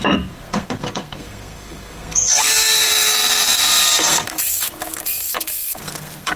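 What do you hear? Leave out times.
Power drill-driver driving screws through a steel lathe faceplate into a wooden log: after a few knocks and clicks of handling.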